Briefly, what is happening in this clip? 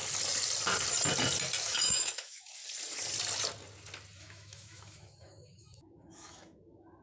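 Tap water running into a steel bowl in a kitchen sink as a hand rinses it, with clinks of metal on metal.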